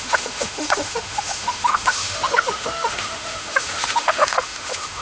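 A flock of asil gamefowl hens and pullets clucking in short, scattered notes. About one and a half seconds in, one bird gives a drawn-out call that holds for around two seconds, and a few sharper clucks come near the end.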